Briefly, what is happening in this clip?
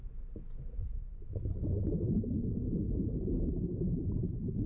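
Underwater, a diver's exhaled breath bubbling out of the regulator.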